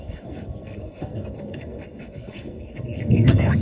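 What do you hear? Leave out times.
Birds chirping.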